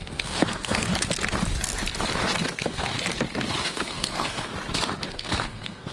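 Footsteps crunching through snow with the rustle of winter clothing and gear, a dense irregular crackle.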